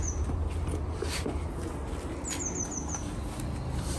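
A small bird singing in short, high phrases: a quick falling run of about five chirps, heard near the start and again about two and a half seconds later. There is a faint single knock about one and a half seconds in.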